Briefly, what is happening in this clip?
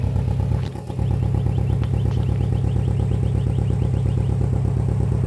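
2008 Subaru Impreza WRX STi's turbocharged flat-four running through an Invidia downpipe and Magnaflow cat-back exhaust, revved up and down in repeated blips.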